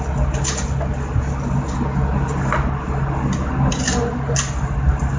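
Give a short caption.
Rabbits feeding on leafy greens from a steel plate: scattered crisp clicks and rustles of leaves being nibbled and the plate being nudged, coming in irregular little clusters over a steady low hum.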